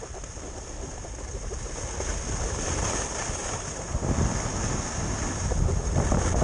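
Wind rushing over the microphone, swelling into heavier buffeting near the end.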